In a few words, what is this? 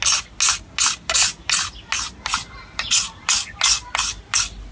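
bamboo scraping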